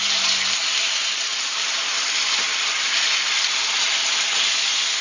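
Chicken curry sizzling steadily in a hot pan as chicken stock goes in with the paste, chicken and potatoes.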